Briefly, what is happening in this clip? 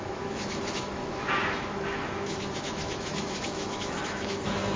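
Hand-sanding a small metal sword fitting: rapid back-and-forth scraping strokes of abrasive on metal, coming in several short bouts.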